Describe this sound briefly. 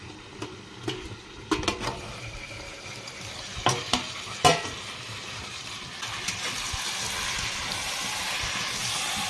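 Chicken pieces in masala sizzling in a metal kadai while a steel spatula stirs them and scrapes against the pan.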